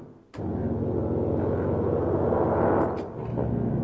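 Sampled low brass ensemble (ProjectSAM Symphobia 4: Pandora) playing a 'cluster slow landing' effect: a dense, dissonant low brass cluster that enters abruptly about half a second in and is held. About three seconds in, a second, lower variation takes over.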